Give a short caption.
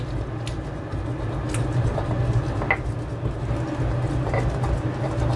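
Stone pestle (ulekan) crushing and grinding chillies, shallots and garlic in a stone cobek.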